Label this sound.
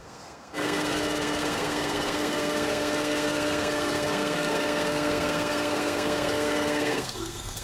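water tap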